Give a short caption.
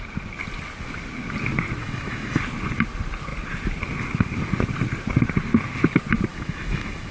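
Wooden kayak paddle strokes: the blade dipping and splashing, and water dripping and slapping against the kayak in calm water.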